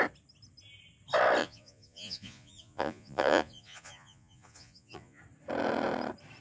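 Hens squawking and clucking: five loud harsh squawks, two of them close together in the middle and the longest near the end, with softer chirps between.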